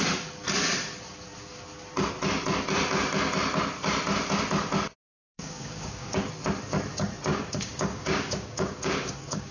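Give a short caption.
Steel cleaver chopping greens on a round wooden chopping board. A few separate knocks come first.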